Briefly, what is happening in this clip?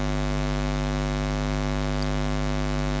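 Steady electrical mains hum in the microphone's sound line: a deep, even buzz with many overtones.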